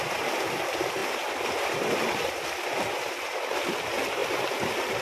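A crowded catch of large carp thrashing in a hauled-in drag net, churning the shallow water into a steady, dense splashing. It is the sound of fish packed together as the seine is closed during a pond netting.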